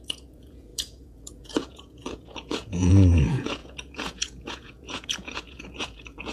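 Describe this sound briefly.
Close-miked chewing of raw cucumber, with many crisp, wet crunches and mouth clicks.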